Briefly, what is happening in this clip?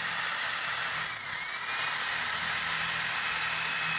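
Electric drill running steadily as it bores a hole through a wardrobe's wooden side panel.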